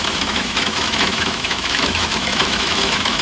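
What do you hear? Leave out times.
Steady medium summer rain falling on a roof window, countless drops ticking on it over an even hiss, with no thunder.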